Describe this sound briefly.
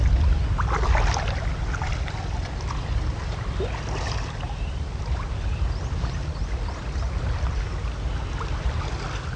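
Wind rumbling on the microphone over shallow seawater lapping and splashing around wading legs.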